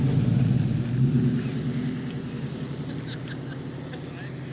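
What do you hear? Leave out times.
A first-generation Ford F-150 SVT Raptor's V8 driving past.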